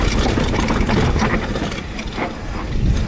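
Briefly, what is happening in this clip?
Mountain bike rolling down a rough dirt trail: tyres on dirt and stones and the bike rattling and knocking over bumps, over a steady low rumble of wind on the microphone.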